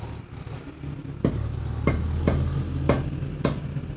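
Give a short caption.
Butcher's cleaver chopping chicken on a wooden chopping block: sharp, irregular chops, some in quick runs of several strokes.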